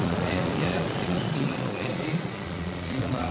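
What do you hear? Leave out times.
A few sharp clicks of small parts being handled on a motorcycle's fuel-pump assembly, over a steady background rumble.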